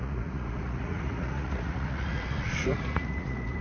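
Steady low rumble of street background noise, with a thin steady high whine that comes in a little after halfway and a single click shortly after.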